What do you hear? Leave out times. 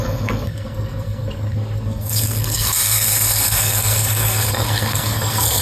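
Batter-coated pumpkin slices sizzling as they deep-fry in hot oil in a pan.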